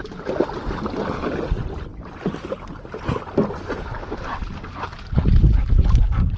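Splashing and sloshing in shallow water as a person and a dog wade and a plastic fishing kayak is slid off its launch cart, with scattered knocks and clicks. A heavy low rumble sets in about five seconds in.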